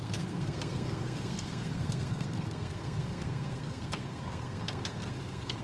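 Cubes of taro-flour cake sizzling and crackling in hot oil in a wide flat frying pan, with short clicks and scrapes as a metal spatula and spoon turn them against the pan.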